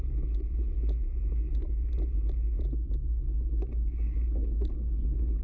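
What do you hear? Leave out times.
Mountain bike ridden over a sandy dirt track: a steady low wind rumble on the bike-mounted camera's microphone, with tyre noise and scattered knocks and rattles as the bike goes over bumps, and now and then a short higher buzz.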